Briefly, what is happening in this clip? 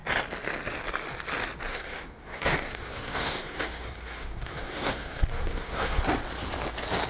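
Plastic packaging crinkling and rustling as a garment is handled and unwrapped.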